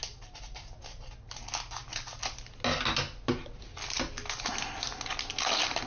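Scissors cutting open a plastic cellophane trading-card pack, the wrapper crinkling as it is handled, with a louder crackle about three seconds in and more crinkling near the end.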